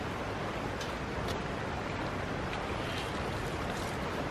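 Steady rushing outdoor background noise, with a couple of faint clicks about a second in.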